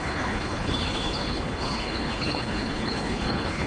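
A steady low rumble with wind buffeting the microphone, and small birds chirping in short, high calls throughout.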